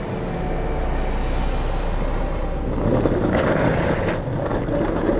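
Longboard wheels rolling over pavement: a steady rumble that turns rougher about three seconds in as the board runs onto block paving. Road traffic sounds underneath.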